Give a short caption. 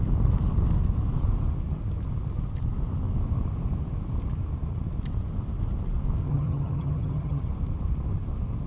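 Wind buffeting the microphone during a bicycle ride.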